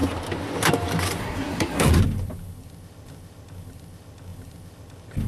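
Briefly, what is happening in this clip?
Several sharp knocks and clunks over a steady low hum.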